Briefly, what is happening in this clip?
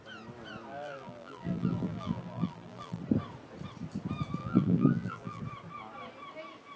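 Birds calling in a fast, continuous chatter of short, falling notes.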